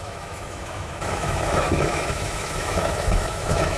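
Pork and tomato goulash base sizzling in a stainless steel pot as it is stirred with a silicone spatula, with a few soft scrapes. The sizzle gets louder about a second in.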